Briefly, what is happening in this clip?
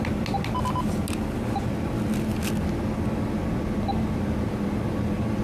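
Angelcare baby monitor's parent unit playing the nursery with its volume turned up.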